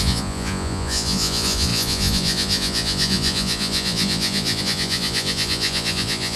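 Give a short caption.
Wooden hand-drill spindle twirled fast between the palms, grinding in the notch of a wooden hearth board as a rapid, even rubbing to work up an ember by friction.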